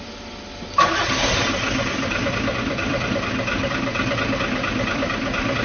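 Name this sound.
truck engine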